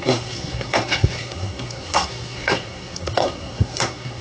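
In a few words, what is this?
slime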